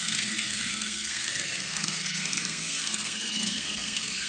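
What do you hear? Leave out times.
Z-scale model tram on a Rokuhan Shorty motor chassis running on the layout's track: a steady low hum under an even hiss.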